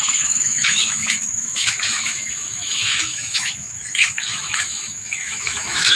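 Insects droning outdoors with a steady high-pitched buzz, with scattered short clicks and chirp-like sounds over it.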